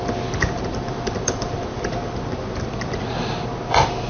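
Computer keyboard typing: scattered light key clicks, then one much louder key stroke near the end as the Enter key runs a command.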